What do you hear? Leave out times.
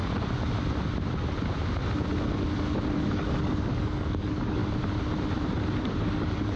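Steady rush of wind and road noise mixed with the drone of a BMW R1200 GS Adventure's boxer-twin engine holding a high cruise of about 166–170 km/h.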